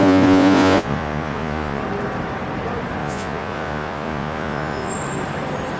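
A metro train in a station hums and rumbles with a steady whine, and the sound cuts off abruptly about a second in. After that comes quieter, steady open-air city ambience with distant road traffic.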